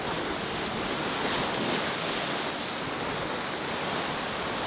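Surf breaking and washing over jetty rocks: a steady rush of foaming seawater.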